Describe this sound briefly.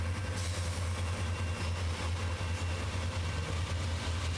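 Diesel-electric locomotives of a loaded coal train running, led by an EMD SD70MAC with GE units behind: a steady, loud low drone with a noisy wash above it.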